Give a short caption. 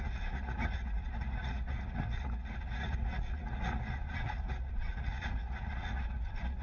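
Side-by-side UTV engine and drivetrain running steadily under way on a rough dirt trail, heard from inside the open cab. Constant jolts and rattles come through from the bumpy ground.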